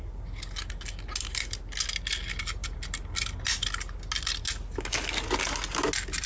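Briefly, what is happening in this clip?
Small die-cast toy cars being handled: scattered sharp clicks and taps of little metal and plastic parts.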